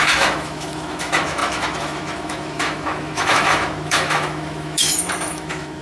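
Hand tin snips cutting steel barge capping flashing: about half a dozen short, irregular cuts, the sharpest about five seconds in, over a steady low hum.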